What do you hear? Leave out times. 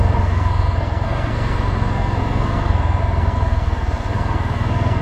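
Yamaha Serow dual-sport motorcycle's single-cylinder four-stroke engine running steadily while the bike is ridden along, heard from on board with road noise.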